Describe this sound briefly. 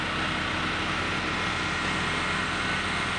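Telehandler engine running steadily while the machine holds and moves a steel beam.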